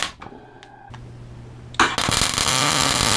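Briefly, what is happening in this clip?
Wire-feed welder laying short beads.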